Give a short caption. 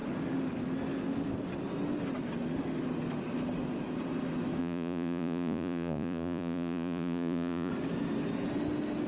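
Engine running with a steady hum.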